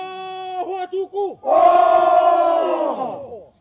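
Group of men's voices singing in unison without the sounding-board beat: a held note, a few short broken notes, then a loud, long shouted note that slides down in pitch and fades out near the end.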